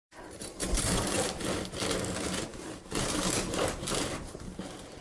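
Serrated Wüsthof bread knife sawing through the crisp crust of a sourdough batard: faint rasping strokes in three short bouts, starting about a second in.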